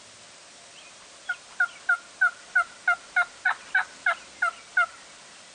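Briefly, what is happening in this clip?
Gould's wild turkeys calling in short, sharp notes.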